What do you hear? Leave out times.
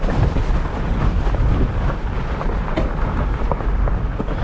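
Wind buffeting the microphone while a fat bike is ridden fast over a snowy trail: a steady heavy rumble from the wind and the fat tyres rolling on snow, with a few sharp clicks and rattles from the bike.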